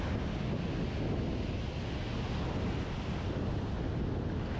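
Ocean surf breaking and washing over shoreline rocks, a steady rush with wind buffeting the microphone.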